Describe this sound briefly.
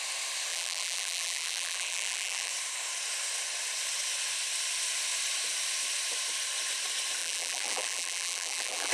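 Garden hose spray nozzle hissing steadily as its spray of water patters into a plastic wading pool.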